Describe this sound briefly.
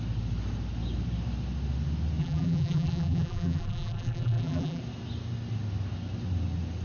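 A road vehicle passing.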